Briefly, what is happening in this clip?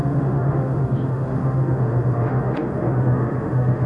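A formation of light aircraft flying overhead, a steady low drone of many engines together.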